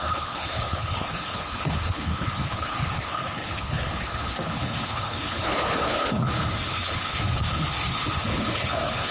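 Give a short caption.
A steady hiss with a faint high whine, broken by a few knocks and rubs from handling an angle grinder and plugging it in. The grinder motor is not yet running.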